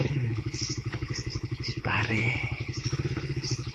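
Small motorcycle engine dropping from a higher run to idle in the first half-second, then idling with an even putter of about ten beats a second. A short hissing noise comes about two seconds in.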